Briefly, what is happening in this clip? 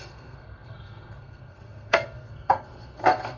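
Metal baking tin full of cake batter being tapped down on the kitchen counter to knock out air bubbles.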